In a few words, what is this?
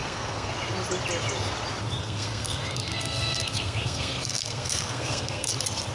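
outdoor ambience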